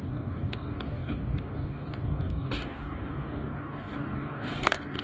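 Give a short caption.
Car driving, heard from inside the cabin: a steady low engine and road rumble, with a few light clicks and knocks.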